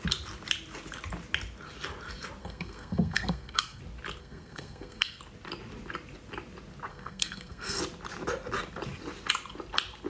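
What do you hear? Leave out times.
Close-up mouth sounds of a person biting and chewing cooked snail meat in spicy broth: many small wet clicks and smacks.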